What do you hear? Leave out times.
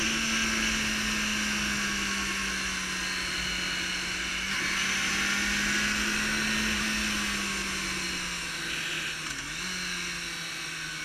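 Sport motorcycle engine running under way, heard from the bike with wind rushing over the microphone.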